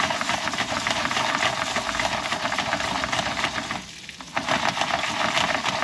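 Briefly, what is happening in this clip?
A Jiffy Pop foil pan being shaken rapidly over a portable gas stove burner: continuous fast rattling and scraping of the pan on the grate, with the kernels and oil sizzling inside.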